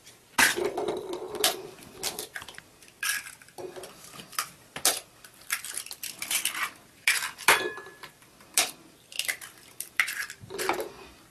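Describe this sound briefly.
Raw eggs being cracked one after another into a plastic mixing bowl: many irregular sharp taps of shell, with crunching of the broken shells.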